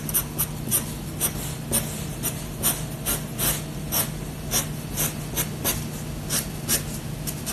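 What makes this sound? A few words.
pencil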